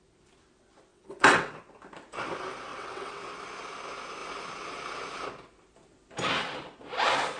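Plastic children's ride-on toy car being handled: a sharp knock, then a steady whirr for about three seconds, then two short scraping swishes.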